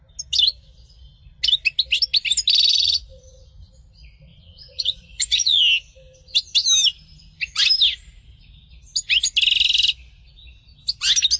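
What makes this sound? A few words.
goldfinch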